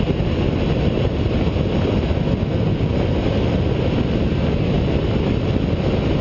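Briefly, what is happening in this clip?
Steady roar of wind and engine from a Honda ST1300 motorcycle cruising at road speed, with wind rushing over a camera mounted on the bike's fairing.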